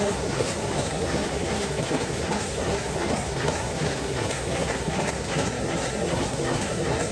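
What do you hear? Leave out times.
DEBAO-138S high-speed paper cup forming machine running at production speed, making 6 oz drink cups. Its mechanism gives a steady, fast, rhythmic mechanical clatter.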